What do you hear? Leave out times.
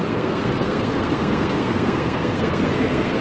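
Fast mountain river rapids rushing over rocks, a loud, steady whitewater noise.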